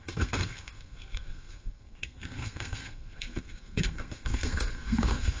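Box cutter slicing the packing tape on a cardboard shipping box, with the tape peeling and the cardboard being handled: irregular scratchy clicks and rustles, and a few louder knocks of cardboard about four to five seconds in.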